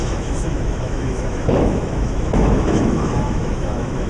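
Bowling alley noise: a steady low rumble of balls rolling down the lanes, broken by two sharp crashes a little under a second apart, the second louder.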